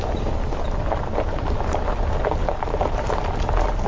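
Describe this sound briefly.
Car driving on a gravel road: steady rumble of tyres over loose gravel, with a stream of small stone clicks and crunches. A deep wind rumble on the microphone runs under it.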